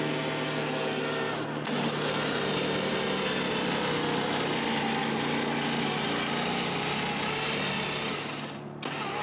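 Home-built electric walk-behind tractor's electric motor running steadily with a whine as the tractor pushes dirt with its blade. There is a sharp click about one and a half seconds in, and another near the end just after the motor's sound briefly dips.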